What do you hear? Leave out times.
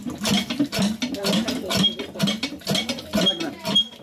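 Cast-iron tubewell hand pump worked fast: its handle, linkage and plunger rod clank and rattle in rapid repeated strokes. The pump has just been primed with water poured into the top and is being pumped to draw water up after the repair.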